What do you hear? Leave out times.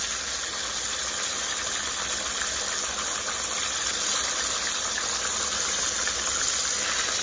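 Floured beef liver deep frying in hot oil.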